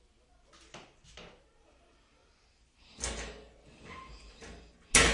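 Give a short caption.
Metal wire dog crate door being unlatched and opened.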